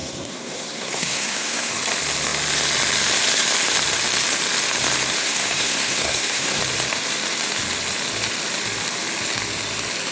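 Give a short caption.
Hot oil sizzling in a wok as drained rice is tipped onto browned onions.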